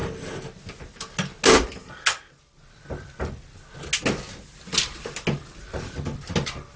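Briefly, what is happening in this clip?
Work sounds from running electrical cable through a wall: many small clicks, taps and knocks.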